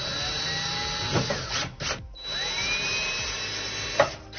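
DeWalt 20V cordless drill/driver running under load at the heater's lower mounting bracket, in two runs of about two seconds each with a short pause between. Its motor whine rises in pitch as it spins up each time, and it stops abruptly a little after four seconds.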